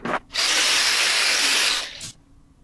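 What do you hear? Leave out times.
Angle grinder with a red abrasive disc running.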